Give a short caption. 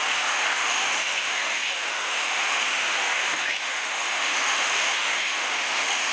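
Steady outdoor street noise, a continuous hiss like passing traffic, with a constant low hum underneath.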